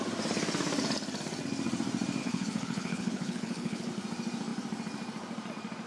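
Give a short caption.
A motor vehicle engine runs in the background as a steady drone.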